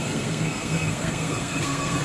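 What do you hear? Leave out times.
Steady running noise of a CNC oscillating knife cutting machine's vacuum table blower: a constant low hum with a thin high whine over it.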